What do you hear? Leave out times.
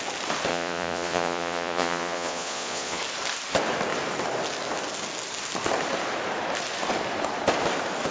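Firecrackers and fountain fireworks going off together in a dense, continuous crackle, with louder sharp bangs scattered throughout.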